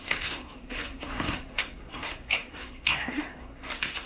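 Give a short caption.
A person eating Cajun-style crawfish, heard close up.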